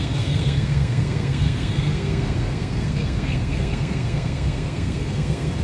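Steady low rumble of street traffic running without a break.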